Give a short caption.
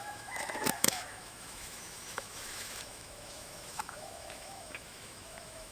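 Chickens clucking faintly in short, repeated calls. Between them come occasional sharp clicks and taps of kitchen things being handled.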